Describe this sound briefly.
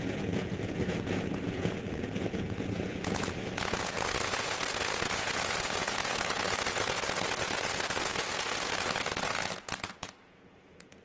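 Winda Lighthouse ground fountain firework spraying sparks with a steady hiss and crackling.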